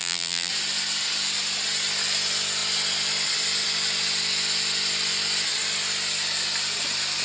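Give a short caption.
An electric steam cleaner with a built-in wet-and-dry vacuum, running: a steady hiss with a low, even motor hum under it.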